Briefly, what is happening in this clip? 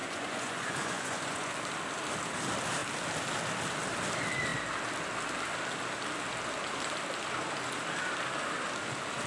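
Steady rain falling into shallow standing water on a paved surface, a dense even patter of drops.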